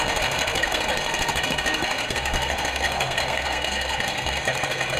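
A stadium crowd ringing hundreds of cowbells at once: a dense, steady, rapid metallic clanging over general crowd noise.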